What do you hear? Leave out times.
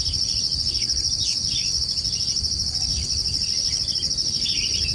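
Steady, high-pitched insect trill, cricket-like, running without a break over a low rumble.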